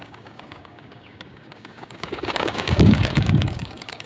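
Domestic pigeons, quiet at first, then a louder low-pitched flurry lasting about two seconds from around two seconds in.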